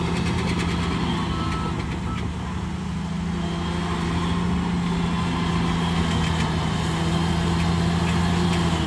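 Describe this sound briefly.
Heavy diesel earthmoving machinery running steadily.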